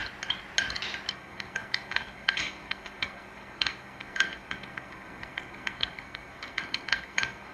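Metal spoon stirring ground sago powder into water in a glass bowl, clinking lightly and irregularly against the glass a few times a second.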